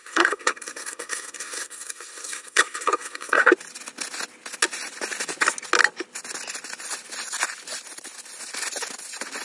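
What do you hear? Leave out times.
Paper towel rustling and rubbing on a small wooden piece as Danish oil is wiped on. Several sharp, irregular clicks and taps of handling come through it.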